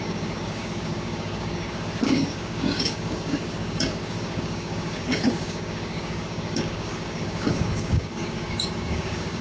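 Scattered clicks and knocks of metal on metal as a scooter's centrifugal clutch assembly is handled and turned in a homemade clutch-holder tool, with one louder knock about two seconds in. A steady low hum runs underneath.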